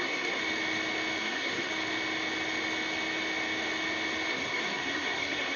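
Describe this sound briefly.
Bee vacuum running steadily with a constant motor whine as its hose sucks live honey bees off a comb cluster.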